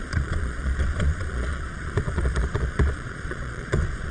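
Computer keyboard keys clicking in short, irregular taps as text is typed and deleted, over a steady low background hum.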